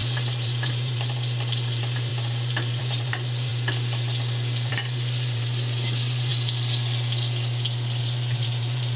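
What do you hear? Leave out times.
Oil sizzling steadily in a cast-iron skillet as cornmeal-and-flour-coated rock cod nuggets shallow-fry, over a steady low hum. A few light clicks of metal tongs come through the sizzle.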